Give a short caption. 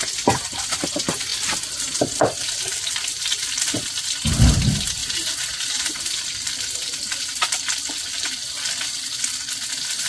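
Small whole fish frying in hot oil in a pan over a wood fire: a loud, steady sizzle.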